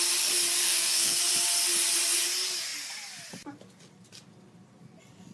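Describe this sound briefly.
Hands handling a segmented wooden vase at a wood lathe: scattered knocks and rubbing of wood on wood and metal.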